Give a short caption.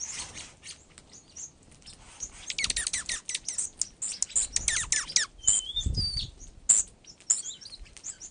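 Small birds feeding right beside the microphone: a running patter of clicks from beaks pecking and scratching through loose seed, with short high chirps and calls scattered through.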